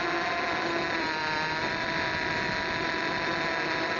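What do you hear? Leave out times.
Hubsan X4 quadcopter's small motors and propellers whining, picked up close by the camera mounted underneath it; the pitch wavers up and down as it flies.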